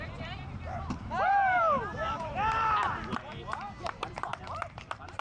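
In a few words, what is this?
kickball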